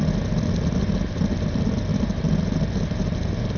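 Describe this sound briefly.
Seagate Barracuda ES.2 ST31000640SS 7200 rpm SAS hard drive running a random seek test: the heads chatter in a fast, continuous clicking rattle over the whir of the spinning platters.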